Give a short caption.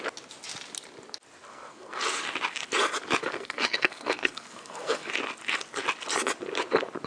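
Close-miked eating: a man biting and chewing cheeseburgers and cheese-covered fries, with many quick wet mouth clicks between bites.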